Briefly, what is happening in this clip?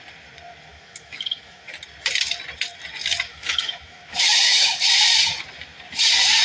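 John Deere 1070G harvester's head processing a stem.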